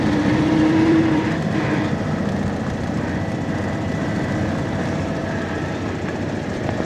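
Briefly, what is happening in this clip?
Steady running noise of a car heard from inside, rolling slowly over rough dirt ground.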